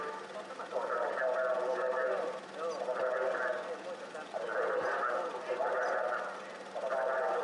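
Indistinct speech, thin and muffled with nothing above the mid range, over a steady low hum.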